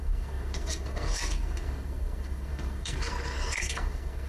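Metal spatula scraping across a marble slab, detaching thin pieces of almond paste: several short scrapes over a low steady hum.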